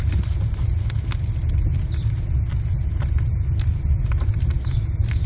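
American kestrel nestlings scuffling on the wood-chip floor of a nest box as they mantle and tug over prey: scattered short scratches and rustles from talons and wings, over a steady low rumble.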